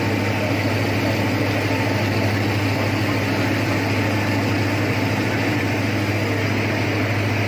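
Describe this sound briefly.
Single-engine light aircraft's engine and three-blade propeller running steadily in cruise flight, a constant low drone heard inside the cockpit.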